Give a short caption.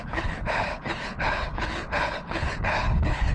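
A runner breathing hard and rhythmically.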